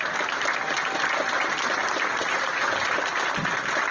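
Audience applauding: many hands clapping at once, steady and fairly loud throughout.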